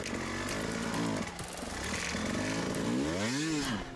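Husqvarna enduro motorcycle engine, recorded onboard, revving up and down in repeated bursts under load on a loose rocky climb. The biggest rise and fall in pitch comes near the end.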